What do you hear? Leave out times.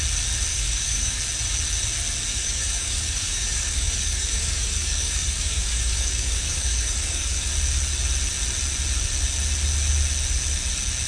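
Novatec Factor mountain-bike rear hub freewheeling as the wheel spins, its freehub pawls giving a steady, high-pitched buzz, with a low rumble underneath.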